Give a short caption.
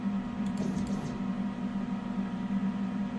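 K40 CO2 laser cutter switched on but not yet cutting: a steady mechanical hum with a low drone and several steady higher tones, and a few faint short clicks.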